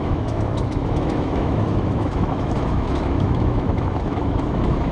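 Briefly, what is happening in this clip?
Honda trail bike engine running along a rough dirt track, its note shifting up and down with the throttle, under steady wind rush on a helmet-mounted microphone.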